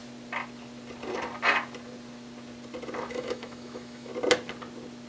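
Scissors snipping through nylon wig netting, several short, scattered cuts with pauses between them, over a faint steady hum.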